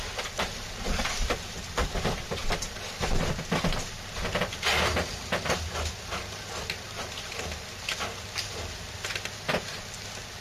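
Plastic stylus tapping on the touchscreen of a W960 mobile phone watch held in the hand: a string of irregular light taps and clicks, busiest in the first half, with low handling rustle between them.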